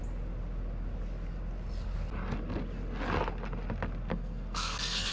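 Garden hose spray nozzle switched on about four and a half seconds in, a sudden loud hiss of water spraying onto a cleaned blue crab on a plastic cooler lid. Before it there are only faint clicks and rustles as the hose is handled.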